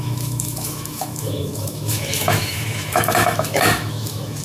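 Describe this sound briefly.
Light clicks and knocks of a pan and its food being handled as lemon slices are pressed into the fish, over a low steady hum.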